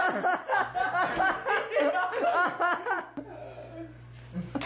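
Several people laughing hard in quick, repeated bursts for about three seconds, then an abrupt cut to a quieter room with a brief hiss near the end.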